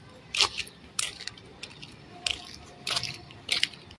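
Footsteps of shoes on brick paving at a walking pace, sharp clicks about every half second or so. The sound cuts out briefly near the end.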